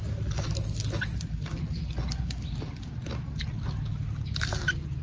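Close-miked chewing and crunching of a mouthful of fresh lettuce leaves, a run of irregular crisp crunches and wet mouth clicks over a steady low hum.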